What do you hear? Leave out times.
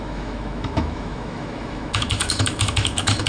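Fast typing on a Thunderobot KC3068 65% mechanical keyboard with Thunderobot blue clicky switches and PBT keycaps: quick runs of sharp clicks in bursts broken by short pauses.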